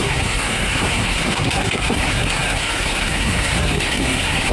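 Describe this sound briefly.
Diesel engines of a John Deere 5042 tractor and a JCB backhoe loader running together, steady and loud, with a few short sharp knocks.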